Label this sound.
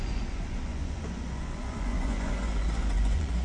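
road traffic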